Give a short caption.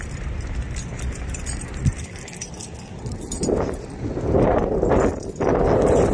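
Traffic on a wet road.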